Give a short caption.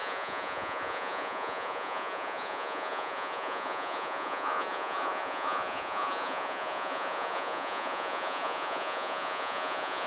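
Small creek running steadily.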